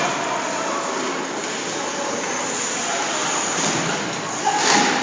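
Steady background noise of an indoor ice rink during a hockey game in play, with a faint steady high whine and a few brief knocks near the end.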